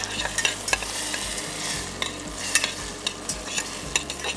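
Blanched green vegetables sizzling in butter in a small stainless steel saucepan, being glazed, while metal tongs stir them and click irregularly against the pan.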